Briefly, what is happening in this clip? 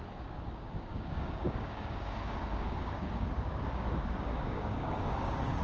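Road traffic on a wet cobbled street.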